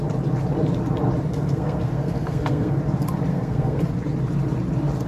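Steady low mechanical hum and rumble, with a few faint short clicks over it.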